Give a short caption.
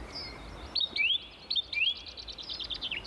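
Songbirds singing: repeated short phrases of sweeping whistled notes.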